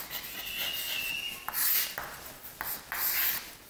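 Chalk writing on a blackboard: faint scratching strokes, broken by several short taps as the chalk meets the board, with one louder stroke about two seconds in.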